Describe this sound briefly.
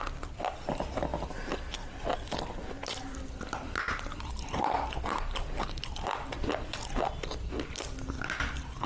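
Close-miked biting and chewing of brittle slate pieces.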